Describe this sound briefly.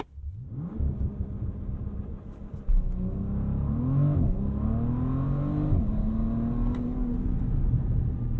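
Bentley Flying Spur Speed's twin-turbocharged 6.0-litre W12, heard from inside the cabin, cruising with a steady low rumble.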